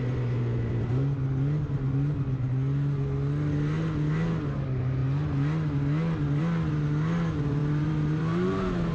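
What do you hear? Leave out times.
Snowmobile engine running steadily at trail speed, around 4,000 to 5,000 rpm, its pitch wavering with small throttle changes.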